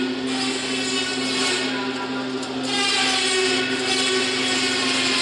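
Automatic chain link fence machine running: a steady electric motor hum that starts about a third of half a second in, under a mechanical whirr that grows louder about two and a half seconds in.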